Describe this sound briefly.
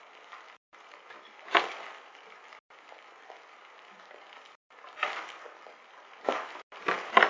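Hailstorm.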